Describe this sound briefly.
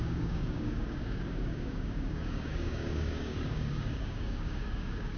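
Street traffic: car engines running steadily as vehicles go by.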